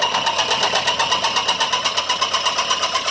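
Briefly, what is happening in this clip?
A small milling machine's end mill cuts the edge of a brass strip held in the vise, a steady cutting noise with many small ticks. A few clicks of setting up come first.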